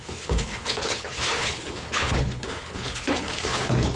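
Laptop packaging being handled: cardboard and foam end caps are pulled off a laptop in a plastic sleeve, with rustling and several short knocks against a table.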